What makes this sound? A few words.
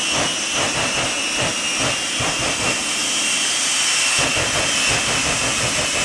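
jet engine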